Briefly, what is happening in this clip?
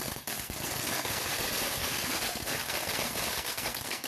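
Phantom Fireworks Snowflake ground fountain spraying sparks with a dense, rapid crackling.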